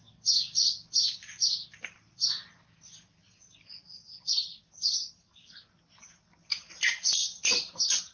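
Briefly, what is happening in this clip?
Infant macaque crying in short, high-pitched squeaks that come in quick clusters with short pauses between them. These are distress calls from a wet, cold baby monkey being towelled after a bath.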